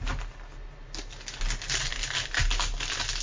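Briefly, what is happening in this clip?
Foil wrapper of a trading-card pack crinkling as it is torn open and peeled back by hand.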